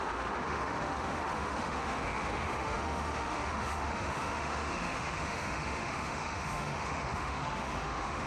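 Steady, even vehicle noise: a low rumble of cars and traffic around a parking area, with no single event standing out.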